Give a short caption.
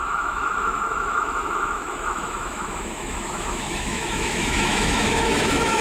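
ČD class 749 diesel locomotive hauling a passenger train past at close range.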